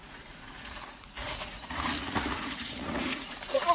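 A mountain bike's rear freehub ratchet buzzing as the rider coasts in, with tyre noise on the dirt trail. It grows louder from about one and a half seconds in as the bike comes close.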